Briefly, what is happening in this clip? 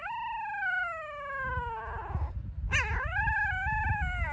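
Very young puppies howling: about a dozen thin, high calls, the early ones sliding down in pitch, the later ones rising and falling.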